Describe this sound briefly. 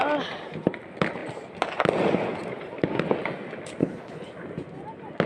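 Firecrackers popping and crackling, with sharp cracks scattered throughout, under people's voices.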